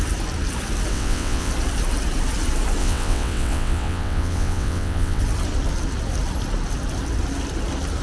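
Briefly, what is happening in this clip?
Steady city traffic noise heard from a moving bicycle, with a strong low rumble.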